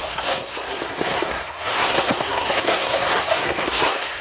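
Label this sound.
water splashing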